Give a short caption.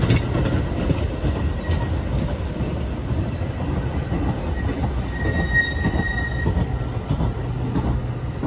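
Metra bilevel commuter coaches rolling past at speed, with a steady rumble of steel wheels on rail.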